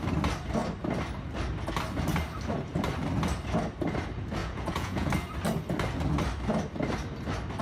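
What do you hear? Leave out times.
Loaded bogie hopper wagons of a stone train rolling past, their wheels clicking and clattering over the track over a steady rumble.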